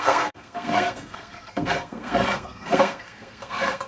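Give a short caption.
Spices being ground by hand on a shil-pata grinding stone.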